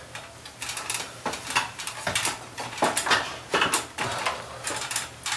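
Irregular light clicks and taps of plastic being handled: a smoke alarm and its mounting plate picked up and turned in the hands.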